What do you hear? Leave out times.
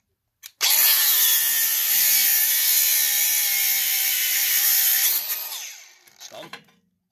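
Milwaukee cordless angle grinder cutting steel at a boat trailer's roller bracket.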